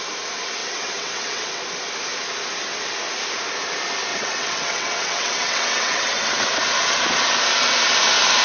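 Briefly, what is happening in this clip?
Kubota ER470 crawler combine harvester running with a steady engine hum and whine.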